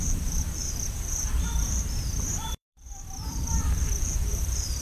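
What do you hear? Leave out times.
A cricket chirping in a steady stream of fast, regular, high-pitched pulses over a low background rumble.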